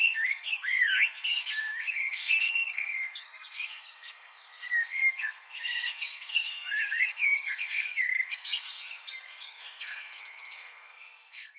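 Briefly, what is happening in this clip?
Small birds chirping and twittering.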